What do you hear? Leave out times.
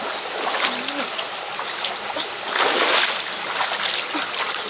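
Shallow rocky stream flowing steadily.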